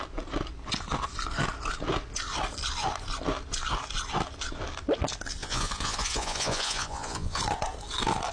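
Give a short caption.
Crushed ice flakes being bitten and chewed, a rapid, unbroken run of sharp crunches.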